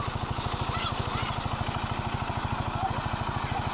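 Single-cylinder STAR diesel engine running steadily under load, driving a tube-well water pump, with an even beat of about ten firing pulses a second. Water gushes from the pump outlet, and children's shouts rise over it.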